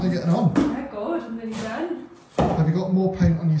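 A paint roller being worked hard against a wall in the next room, heard under talking.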